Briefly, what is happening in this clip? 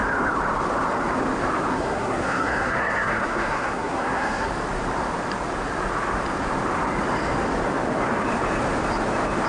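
Steady rushing wind on the microphone, with faint crunches of steps in snow.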